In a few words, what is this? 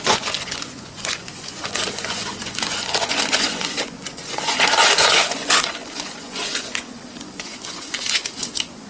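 packaging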